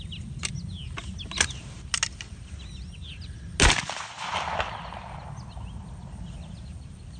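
A single 12-gauge shotgun shot, about three and a half seconds in, firing a handloaded shell of quartered bottle-cap shot; the report trails off in an echo for about a second and a half. A few sharp clicks come before the shot, and birds chirp throughout.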